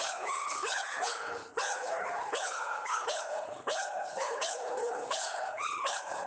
Sound effects > Animals
Dogs - Various Dogs Barking in Shelter, Various Perspectives
Those are different dogs at my local animal shelter barking, whose barking was recorded with an LG Stylus 2022 and those may include pit bulls, bulldogs, and mutts.